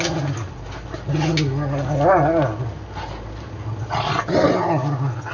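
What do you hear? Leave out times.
Two Caucasian Shepherd dogs play-fighting, growling low in several stretches.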